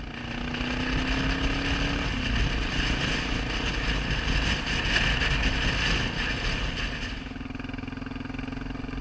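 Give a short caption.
Motorcycle engine running while riding a dirt road.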